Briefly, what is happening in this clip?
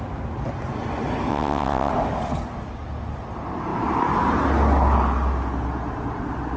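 Road traffic passing: vehicles swell past and fade one after another.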